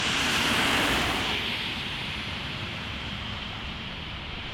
Sound effects > Vehicles
Car00059024CarSinglePassing
Sound recording of a single car driving down a road. The recording was made on a rainy, winter day. The segment of the road the recording was made at was in an urban environment without crosswalks or streetlights. Recorded at Tampere, Hervanta. The recording was done using the Rode VideoMic.
drive, car, automobile, field-recording, rainy, vehicle